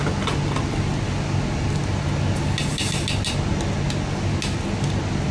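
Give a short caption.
Light clicks and taps of small clear plastic containers being handled.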